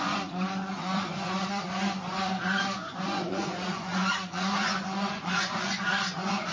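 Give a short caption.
Poultry calling.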